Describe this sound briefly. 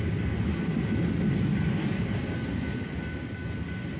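Loaded crude oil tank cars of a freight train rolling steadily past over a grade crossing: a continuous low rumble of wheels on rail, with a steady high-pitched ringing tone above it.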